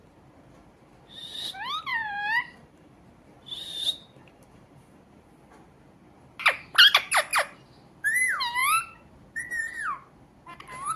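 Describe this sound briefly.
Rose-ringed parakeet calling: scattered short chirps and whistles whose pitch sweeps up and down.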